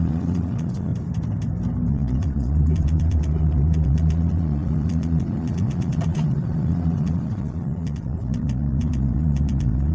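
MAN diesel truck running along the road, heard from inside the cab: a steady low engine drone with road noise and scattered light clicks and rattles.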